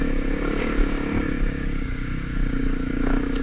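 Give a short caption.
Honda CRF250L's single-cylinder four-stroke engine running under load on a dirt trail, the throttle opening and closing.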